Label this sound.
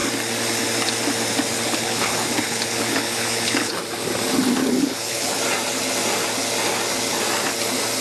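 milking machine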